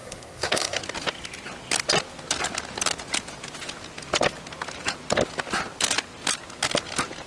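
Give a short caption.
Irregular clicks, scrapes and crinkles of stiff electrical wire being bent and routed by hand inside a metal breaker panel.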